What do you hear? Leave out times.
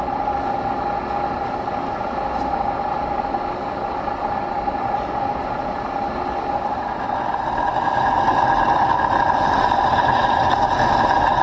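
Large engine lathe (American Pacemaker 20x192) running, its tool cutting a groove into the face of a steel hydraulic-cylinder part.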